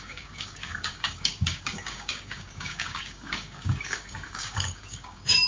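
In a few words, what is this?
service bell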